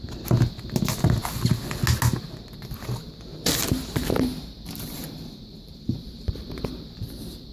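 Paper and packaged craft supplies being handled: rustling, crinkling and light taps in quick clusters through the first half, then a few scattered soft taps.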